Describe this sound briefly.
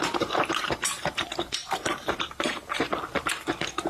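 Close-miked eating sounds: wooden chopsticks stirring noodles in a metal bowl of beef noodle soup.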